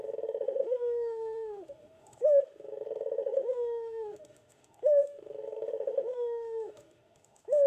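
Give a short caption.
A caged puter (Barbary dove) cooing in a deep, bass-heavy voice.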